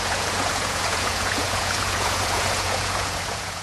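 Steady rushing hiss of outdoor field audio, like running water, over a low hum, fading out near the end.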